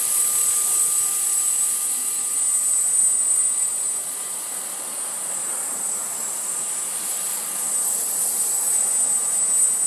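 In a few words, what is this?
RC helicopter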